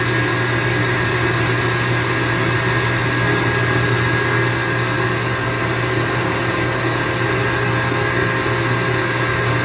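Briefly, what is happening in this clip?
Homebuilt one-transistor regenerative radio receiver putting out steady static hiss over a low hum.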